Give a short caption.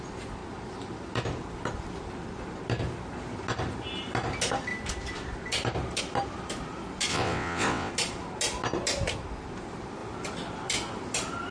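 Heavy butcher's cleaver chopping goat meat on a wooden tree-trunk block.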